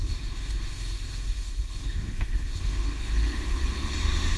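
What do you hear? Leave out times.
Honda CRF110F pit bike's small single-cylinder four-stroke engine running under way, its revs rising and falling with the throttle.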